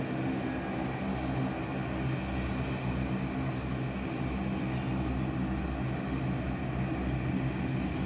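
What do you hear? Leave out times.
C-130 Hercules–type four-engine turboprop transport plane running its engines on the runway: a steady, loud propeller drone with a constant high turbine whine above it.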